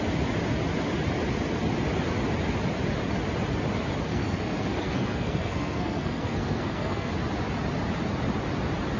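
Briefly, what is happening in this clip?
Flood-swollen mountain river rushing loudly and steadily through whitewater rapids, running high after heavy storms.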